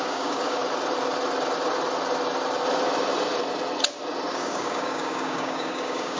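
Milling machine spindle running with a twist drill cutting a vertical hole into a block of aluminium: a steady mechanical hum with two low tones and a sharp click about three and a half seconds in.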